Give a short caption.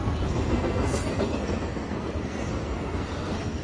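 Double-stack intermodal freight train's well cars rolling past: a continuous rumble of steel wheels on the rails, swelling and easing in loudness as the cars go by.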